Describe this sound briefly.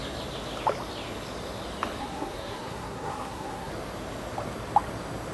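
Steady outdoor ambience of wind and water at a lake, with a few short bird chirps scattered through it.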